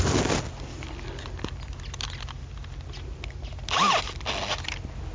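Rustling and scraping of the camera being handled down among grass stems, loudest at the start and again in a short burst about three and a half seconds in, which carries a brief falling squeak.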